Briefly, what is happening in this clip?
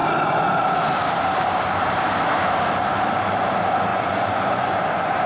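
Vienna Type E2 articulated tram with its c5 trailer pulling away and passing close by.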